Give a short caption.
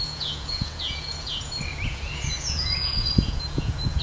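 Garden songbirds singing.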